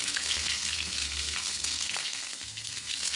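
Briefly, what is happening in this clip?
Small whole sprat fish deep-frying in oil in a skillet, the oil sizzling and crackling steadily.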